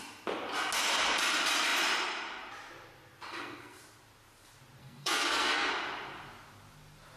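Loaded barbell with bumper plates knocking down on the gym floor twice, about four seconds apart. Each knock is followed by the plates and bar rattling and fading over a second or two, with softer knocks in between.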